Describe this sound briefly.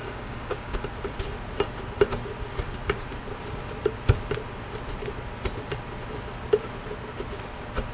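Scattered small metallic clicks and taps of a screwdriver working small screws into the metal cover and base of an antique fire bell.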